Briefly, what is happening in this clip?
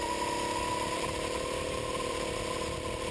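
Go-kart engine heard from onboard as the kart laps the track, engine speed high and steady.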